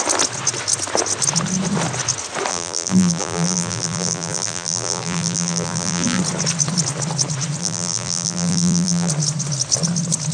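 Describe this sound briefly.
A chorus of crickets chirping in dry meadow grass: a dense, steady, high-pitched shimmer of many insects. Faint low rumbling runs under it for about the first two-thirds.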